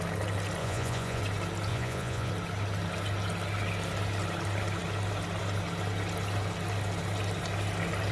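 Mutton sizzling and bubbling in oil and its juices in a pot on low heat, a steady hiss, with a steady low hum underneath.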